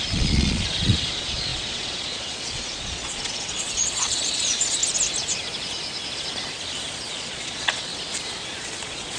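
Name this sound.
birds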